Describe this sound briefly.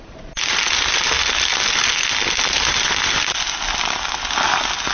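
Taiwanese egg crêpe (dan bing) frying in oil in a nonstick pan.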